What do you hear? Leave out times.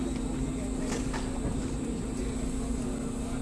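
Steady hum of a seatbelt rollover simulator's drive as it turns a car body over.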